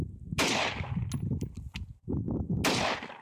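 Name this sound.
rifle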